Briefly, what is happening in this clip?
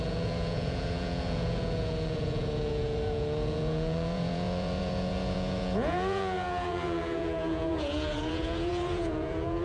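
Sport-bike engine held at steady high revs on the drag-strip start line.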